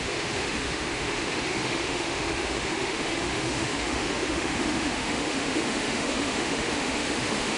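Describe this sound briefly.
Rushing water, a steady, even rush of flowing stream water.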